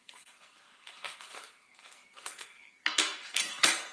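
Rustling and crinkling of a clear plastic zip cash pouch and banknotes being handled, faint at first and louder from about three seconds in.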